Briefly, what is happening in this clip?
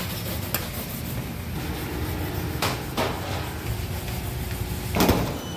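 Bakery work-room noise: a steady machine hum with now and then a sharp knock or clatter, about six in all.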